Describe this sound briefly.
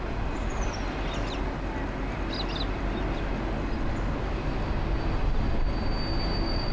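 V/Line N class diesel-electric locomotive hauling a passenger train slowly into the station.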